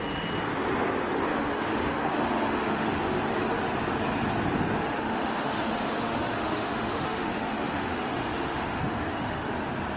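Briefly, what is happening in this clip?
Heavy diesel engine of a Scania R450 tipper truck running as it drives and manoeuvres over gravel, with a few sharp clicks and knocks.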